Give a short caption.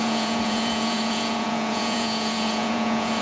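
Plate rolling machine running while rolling 10 mm steel plate into a pipe: a steady machine hum with a strong pitched tone.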